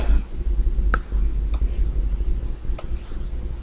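Computer mouse buttons clicking a few separate times, roughly a second apart, over a faint steady low hum.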